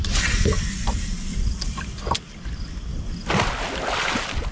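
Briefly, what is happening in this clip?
Wind buffeting the microphone aboard a fishing boat, with water noise and a low steady rumble.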